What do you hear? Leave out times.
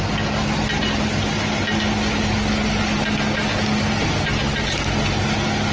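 Automatic cork cap assembly machine running.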